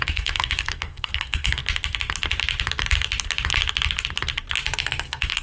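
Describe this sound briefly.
Continuous typing on a mechanical keyboard with lubed Durock L2 linear switches in a top-mount Freebird TKL with a POM plate, tape mod and GMK keycaps: rapid, dense keystrokes.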